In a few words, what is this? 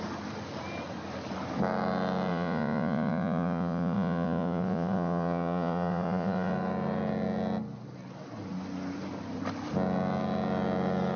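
ship horn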